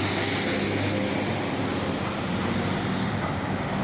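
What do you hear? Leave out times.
Mixed road traffic passing close by one vehicle after another: a light box truck, cars and motorcycles, their engines and tyre noise swelling and fading as each goes past.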